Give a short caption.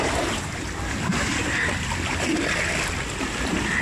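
Muddy river water sloshing and swishing around an elephant as it wades through the river, in uneven swells.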